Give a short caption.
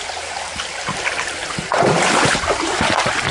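Footsteps on loose river stones, with stones clacking and crunching underfoot now and then, over the steady trickle of a shallow creek.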